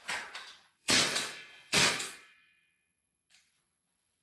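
A pistol being drawn from a hip holster and handled: a few light clicks, then two sharp clacks a little under a second apart, the second leaving a brief metallic ring.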